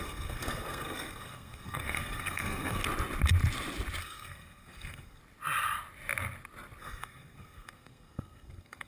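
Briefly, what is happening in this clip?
Skis scraping and swishing over soft spring snow through a series of turns, the noise swelling and fading with each turn.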